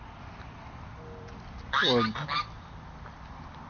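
Domestic geese honking over steady outdoor background noise, with a short faint call a little over a second in.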